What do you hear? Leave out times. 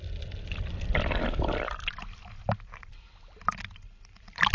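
Water sloshing and gurgling around a waterproof action camera moved through the sea just below the surface, with a steady low rumble and many scattered short clicks and knocks.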